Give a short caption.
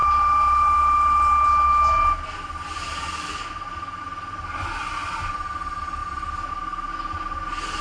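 Horizontal CNC machining center running inside its enclosure.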